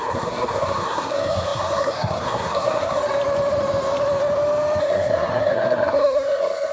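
Sur-Ron electric dirt bike riding, its motor and primary chain drive giving a steady whine that climbs slowly in pitch as the bike gathers speed, over a low uneven rumble. The drive sounds louder and noisier because a chain conversion kit has replaced the stock primary belt.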